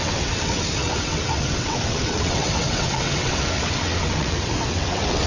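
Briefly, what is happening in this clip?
Electroslag welding in progress.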